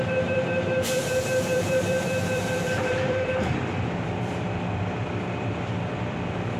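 MTR Island Line M-Train running in the tunnel, heard from on board: steady rumble of wheels and car, with a steady electrical whine that stops about three seconds in and a burst of hiss from about half a second in.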